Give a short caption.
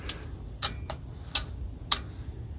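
Light metallic clicks and taps of the injector hold-down clamp and its bolt being handled and fitted by hand on a Cummins M11 diesel cylinder head.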